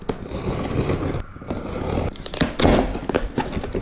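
Scissors cutting through packing tape on a cardboard box, with scraping and crackling of the tape and cardboard as the box flaps are pulled open. There is a sharp knock a little before three seconds in.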